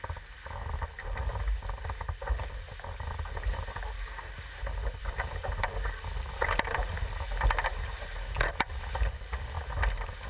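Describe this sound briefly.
Water rushing and spraying past the hull of a Javelin sailing skiff planing fast downwind, with wind buffeting the microphone as a heavy low rumble.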